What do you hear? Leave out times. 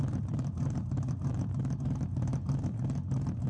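Nissan Laurel SGX (C130)'s six-cylinder engine idling steadily, heard at its exhaust tip.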